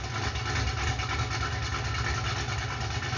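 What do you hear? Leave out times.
Exhaust of a 2008 Ford Mustang with a big aftermarket camshaft, idling with a lumpy thumping.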